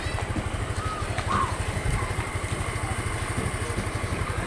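An engine idling nearby: a steady, fast low throb that does not change.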